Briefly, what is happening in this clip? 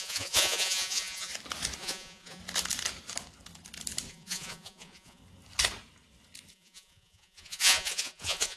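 Foil wrapper of a Pokémon trading card booster pack crinkling and tearing as it is opened by hand, in irregular bursts.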